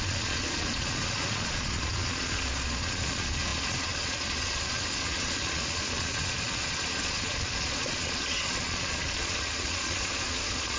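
Soffritto of spring onions, raisins and anchovies sizzling gently and steadily in olive oil in a stainless steel pot.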